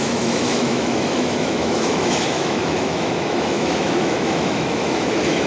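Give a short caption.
London Underground Bakerloo line 1972 Stock tube train running past along the station platform at speed, a loud, steady rumble of wheels and motors in the tunnel.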